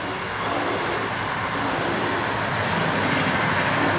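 Scale RC hydraulic excavator (a Volvo model) working, its hydraulic pump and valves making a steady whirring hiss as the boom swings and the bucket dumps soil into a tipper trailer. The sound grows a little louder and cuts off suddenly near the end.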